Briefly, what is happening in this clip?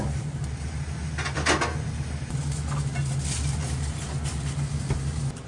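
Water running steadily into a vessel, as from a tap filling a pot or sink.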